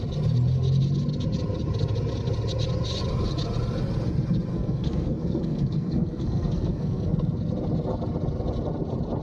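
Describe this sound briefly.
Touring motorcycle riding at road speed: steady engine running under heavy wind rush on the helmet-mounted microphone and tyre rumble on cobblestones.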